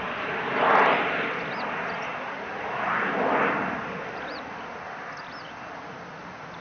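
Embraer Praetor 600's twin Honeywell HTF7500E turbofans rushing as the business jet climbs away after takeoff, swelling twice and then fading steadily as it recedes.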